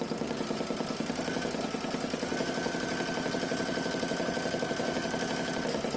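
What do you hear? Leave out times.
Brother Luminaire embroidery machine stitching out a design. A few faint clicks come first.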